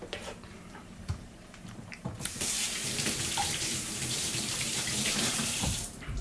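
Kitchen tap turned on, running water into the sink for about three and a half seconds, then shut off, after a few light knocks.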